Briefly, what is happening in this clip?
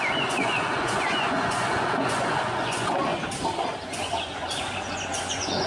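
Komatsu D475A crawler bulldozer's diesel engine running.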